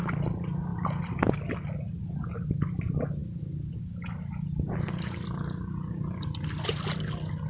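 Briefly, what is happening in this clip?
Muddy water sloshing and splashing, with mud squelching, as hands dig and feel through the bottom of a shallow, flooded rice-field pool.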